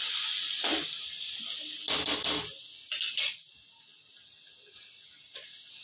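Basmati rice and vegetables sizzling as they are stir-fried in a steel pot, a metal spoon scraping and knocking against the pot several times. The sizzle fades and the knocks stop about three seconds in, leaving it much quieter.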